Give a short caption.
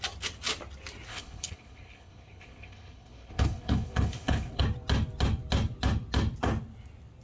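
Hammer driving nails, fastening wire lath around a window frame on a stucco wall.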